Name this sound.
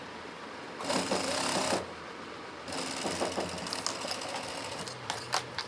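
sewing machine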